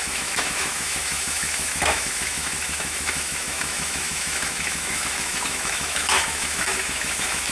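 Battered potato bajji deep-frying in hot oil: a faint, steady sizzle. A wire skimmer clinks against the metal pan twice as the fritters are turned, a little under two seconds in and again, louder, about six seconds in.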